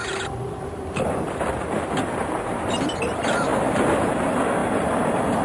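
Short computer bleeps, then from about a second and a half in a recorded creature's screech played back amplified through a computer, a harsh, noisy cry that grows louder.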